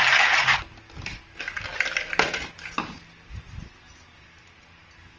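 A hand swishing soapy water in a plastic bucket, splashing for just under a second at the start, then several sharp clinks and knocks as small metal bolts are lifted out and handled.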